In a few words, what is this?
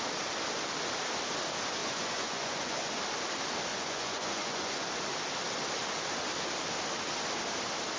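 whitewater rapids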